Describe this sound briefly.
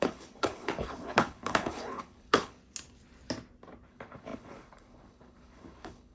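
Irregular plastic clicks, taps and knocks as a mesh bath support with a plastic frame is handled and fitted onto the rim of a foldable plastic baby bathtub, with a couple of sharper knocks standing out.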